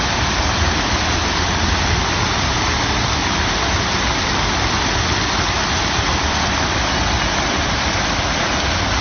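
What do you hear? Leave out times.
Water-dance fountain with many jets spraying and splashing back into its basin: a steady, unbroken rush of falling water.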